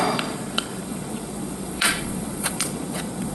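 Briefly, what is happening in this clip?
A few light, sharp clicks and taps of small plastic nail-art items being handled and set down.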